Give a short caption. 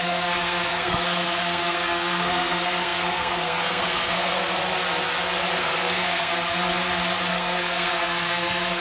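DJI Phantom 3 Professional quadcopter hovering, its four motors and propellers giving a steady buzz with a high whine over it.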